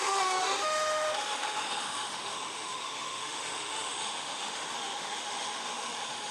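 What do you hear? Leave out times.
A Class 37 diesel's English Electric engine sound played by a DCC sound decoder through a model locomotive's speaker, with the model train running on the track.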